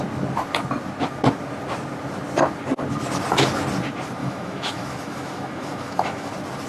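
Rolling pin working pastry dough on a wooden board: soft rubbing and scraping, with a few sharp knocks, the three loudest between about one and three and a half seconds in.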